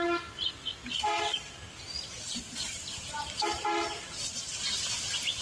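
A horn sounding several short toots. The first, about half a second long, comes at the start, followed by a shorter one about a second in and a quick double toot about three and a half seconds in. Faint outdoor background lies beneath.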